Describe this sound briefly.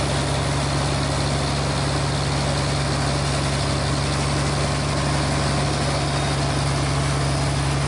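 Engine-driven sawmill band saw running steadily while it cuts lengthwise through a large hardwood slab fed on a carriage.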